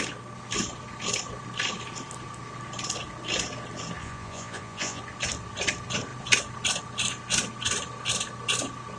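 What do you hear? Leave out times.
A handheld electric power tool runs with a steady whine while its bit cuts a channel into a wooden airgun stock, giving a fast, irregular crackle of clicks as chips are torn out.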